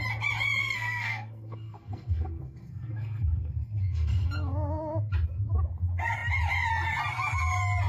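Rooster crowing twice, two long high-pitched crows about five seconds apart, with a shorter wavering chicken call between them over a steady low hum.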